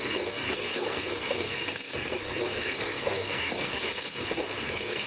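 Electric hand mixer running steadily, its beaters working streusel crumb dough (margarine, flour and soy milk) in a stainless steel bowl.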